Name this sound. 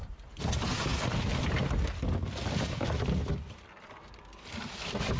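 clattering objects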